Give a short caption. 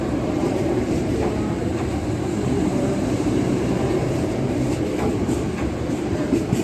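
LNER Azuma express train running past along the platform: a steady rumble of wheels on rail with light, irregular clicks.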